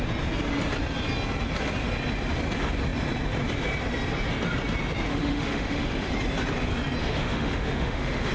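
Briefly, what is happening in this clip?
Freight train cars rolling past on the rails in a steady, continuous rumble with clickety-clack from the wheels. A faint high squeal from the wheels drifts in and out.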